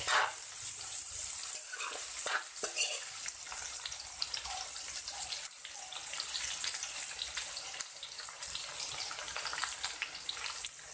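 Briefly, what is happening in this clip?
Stir-fried vegetables sizzling steadily in an aluminium wok.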